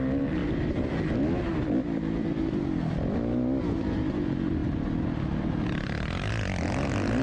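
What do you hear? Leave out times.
Motocross bike engine revving hard and close, its pitch rising and falling over and over as the throttle opens and closes.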